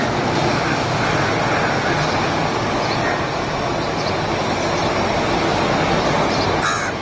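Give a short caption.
Airbus A320 jet engines running at taxi power: a steady rushing noise with a high whine, as the airliner taxis. Crows caw over it.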